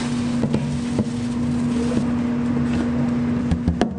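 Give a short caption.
A machine motor running with a steady hum.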